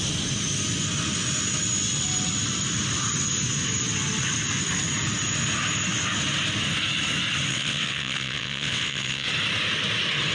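Jet engines of a formation of aerobatic jets flying past, a loud, steady rushing noise.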